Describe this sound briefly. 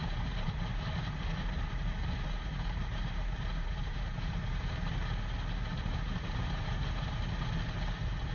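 Boat engine running steadily at cruising speed, with a strong low rumble and the rush of wind and water.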